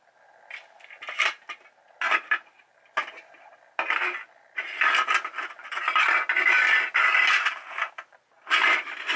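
Hollow 3D-printed plastic fan ducts being set down, knocked together and slid across a desk. A few separate knocks come first, then a longer stretch of clattering and scraping from about four seconds in.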